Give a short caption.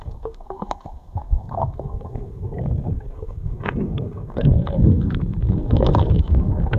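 Muffled underwater sound through a GoPro's waterproof housing: scattered faint clicks and crackles.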